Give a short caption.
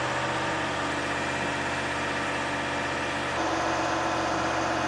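A steady engine hum, like machinery running at idle.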